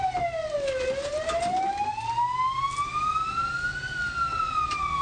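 Ambulance siren wailing: its pitch falls, climbs slowly for about three seconds, then falls again. It is heard from inside the moving ambulance's patient compartment, with engine and road rumble underneath.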